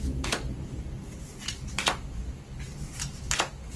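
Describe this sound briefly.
Tarot cards being spread into a fan across a paper chart by hand: soft sliding with a few light, scattered clicks and taps.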